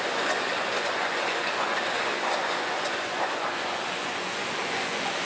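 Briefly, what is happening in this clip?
Steady clatter of an automatic edible-oil bottle filling line running, with plastic bottle caps rattling along a cap elevator into the sorting hopper.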